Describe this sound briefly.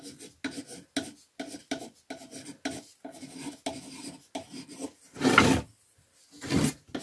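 Carpenter's pencil scratching out lettering on a painted wooden board in quick short strokes.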